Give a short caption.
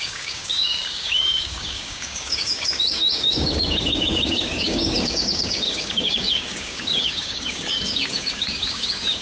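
Small songbirds singing in rapid trills and chirps, phrase after phrase.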